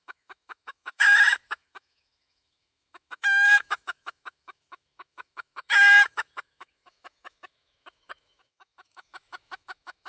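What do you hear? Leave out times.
A red junglefowl hen calling.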